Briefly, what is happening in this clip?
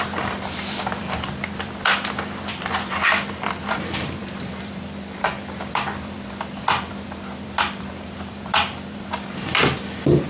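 Fingers prying at the plastic hard-drive compartment cover on the underside of a Dell Vostro 1015 laptop: irregular sharp plastic clicks and taps as the lid is worked loose.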